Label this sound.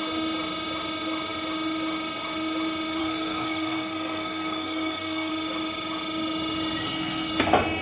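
bending machine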